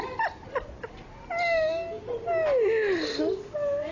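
High-pitched children's voices: a quick run of short squeals and cries, then a held call and a long falling, whining cry near the end.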